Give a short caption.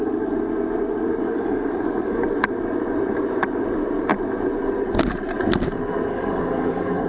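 Bicycle riding over a brick-paver sidewalk.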